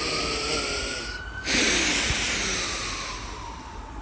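A man's long, heavy sigh: a drawn-out breath in, then a longer breath out starting a little before halfway that slowly fades. A faint whistling tone rises during the breath in and falls away during the breath out.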